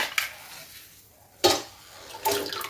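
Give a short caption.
Cream being poured and emptied from small plastic cups into a stainless steel stand-mixer bowl, with the cups knocked and handled.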